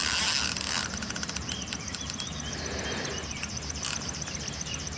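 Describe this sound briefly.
Hooked grass carp splashing and swirling at the water's surface as it fights on the line.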